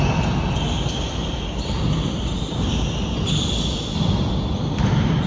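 A basketball bouncing on a court, amid the general noise of a game.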